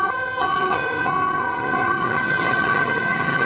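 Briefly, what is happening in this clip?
Police car sirens sounding as the cars drive by on urgent calls: Dutch two-tone sirens stepping back and forth between two pitches. Traffic and tyre noise lie underneath.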